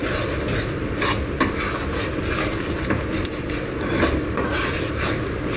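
Steel spoon stirring and scraping roasted gram flour (besan) and melon seeds in ghee around a kadai, in irregular strokes with clinks of the spoon on the pan. The hot ghee sizzles faintly underneath.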